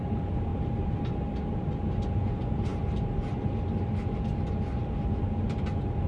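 Steady low background rumble with a faint steady hum tone over it, and a few faint light clicks of fingers tapping on cards laid out on a table.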